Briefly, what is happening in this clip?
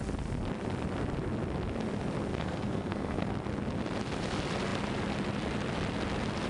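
Quadcopter drone's motors and propellers droning steadily, a buzzing hum that shifts pitch a few times, with wind rushing over the microphone.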